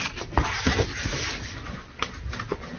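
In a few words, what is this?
book pages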